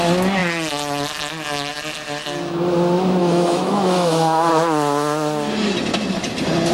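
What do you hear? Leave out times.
Rally cars driven flat out on a gravel stage: engines revving hard, their pitch climbing and falling again and again with gear changes and lifts as the cars pass by.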